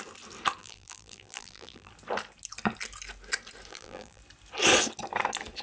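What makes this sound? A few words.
chewing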